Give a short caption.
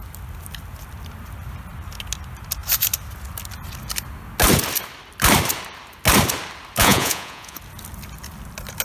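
Shotgun fired in quick strings.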